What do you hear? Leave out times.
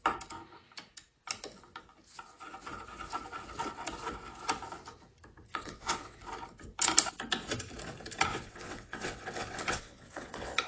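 Bolts being backed out of a CNC router's Z-axis spindle holder and the metal parts handled: irregular clicking, scraping and light rattling.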